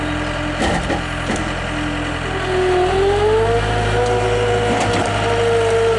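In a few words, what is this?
skid steer engine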